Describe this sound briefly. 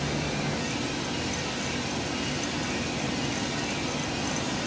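Drum coffee roaster running mid-roast: a steady, even whooshing noise with a low hum underneath.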